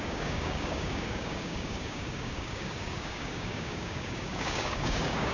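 Storm wind and rushing seawater: a loud, steady hiss of wind and surf that swells briefly at the start and again, more strongly, about four seconds in.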